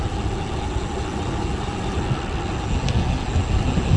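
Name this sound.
bicycle descent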